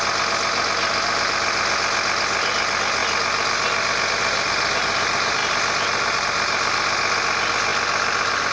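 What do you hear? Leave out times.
Engine idling steadily: a constant, unchanging drone made of several steady tones.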